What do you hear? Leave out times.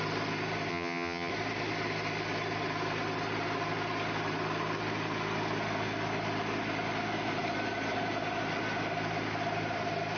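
Small tractor's diesel engine running steadily under load as it pulls a rotavator through tall dhaincha, ploughing the green-manure crop under.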